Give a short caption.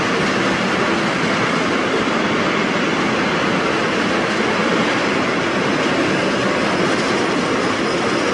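Freight train's container and tank wagons rolling past close by: a steady noise of wheels on rails.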